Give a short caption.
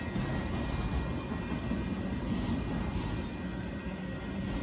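Union Pacific autorack freight train rolling steadily past at a grade crossing: a loud, continuous noise of steel wheels on the rails.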